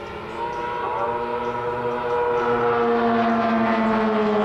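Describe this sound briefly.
Several radio-controlled model aircraft flying past together, their engines running as a chord of steady tones.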